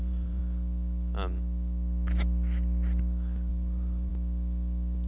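Steady electrical mains hum with a stack of overtones, with a brief vocal sound about a second in and a few soft clicks around the middle.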